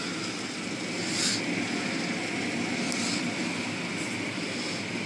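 Automatic car wash heard from inside the car: hanging cloth strips and a spinning side brush scrubbing over the body and windows, a steady rushing noise with a few brief hisses and a click about three seconds in.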